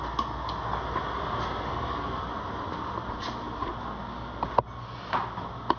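Steady low rumbling hum with a few sharp clicks and knocks scattered through it, the loudest near the end.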